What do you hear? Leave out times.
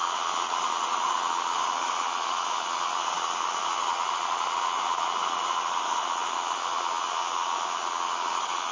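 Handheld hair dryer running steadily: a constant rush of air with a faint high whine. It is heating the clear vinyl film so that it can be stretched over the goggle lens.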